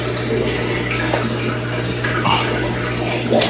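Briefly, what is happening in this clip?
Scattered light clicks and taps of small hand tools and metal parts being handled while screws are tightened on an RC dragster chassis.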